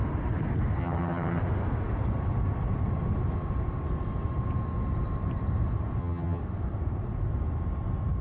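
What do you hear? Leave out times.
Jet airliner engines heard at an airport: a steady low rumble with a high whine over it as a Boeing 747 freighter lands. After a sudden cut comes the rumble of a three-engine FedEx freighter rolling on the ground, and after another cut that of a Boeing 777 on approach.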